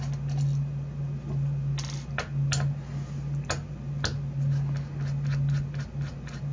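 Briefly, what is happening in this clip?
Screwdriver and small screws clicking and ticking against a graphics card's backplate as the backplate screws are unscrewed, in scattered sharp clicks. A steady low hum runs underneath.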